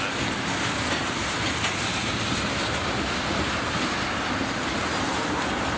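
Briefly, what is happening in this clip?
Train cars rolling past, their wheels running on the rails in a loud, steady noise.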